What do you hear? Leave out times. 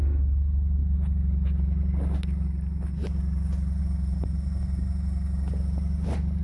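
Toyota 22R four-cylinder engine, desmogged and fed by a Weber 32/36 carburettor, idling steadily through a side-piped exhaust.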